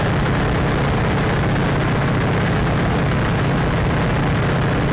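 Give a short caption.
Open-cockpit biplane in level flight, heard from inside the cockpit: the propeller engine drones steadily under constant wind noise, with no change in pitch.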